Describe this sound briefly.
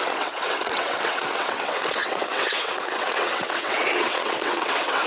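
Tennessee Walking Horse walking on a leaf-littered dirt trail.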